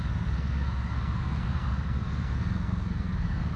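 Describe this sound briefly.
Honda ST1100 Pan European's V4 engine running at low speed.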